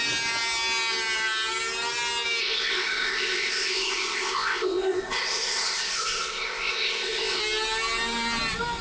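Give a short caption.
A hiss.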